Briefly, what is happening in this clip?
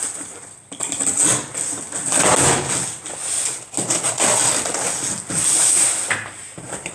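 Cardboard box of books being opened and unpacked by hand: irregular rustling and scraping of cardboard and paper, with occasional knocks as things are moved.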